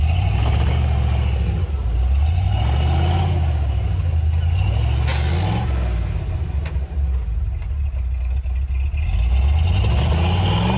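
Lifted square-body Chevrolet K5 Blazer's engine revving up and down over and over as it works through deep snow in four-wheel-drive low, with the highest revs in the last few seconds.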